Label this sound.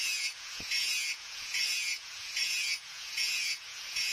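file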